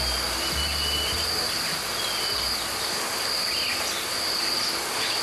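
Steady high-pitched insect drone running throughout, with a few faint short whistles and a single sharp tap a little before the end.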